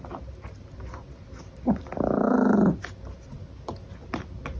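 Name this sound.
dog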